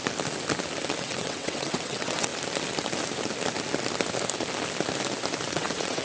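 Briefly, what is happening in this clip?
Heavy rain falling steadily on a lake and the trees along its edge: a dense, even hiss with scattered sharp taps of single drops.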